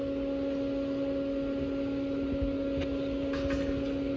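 Steady two-pitched electrical hum of shop equipment with a few faint ticks, after the stick-welding arc's crackle cuts off with a click right at the start.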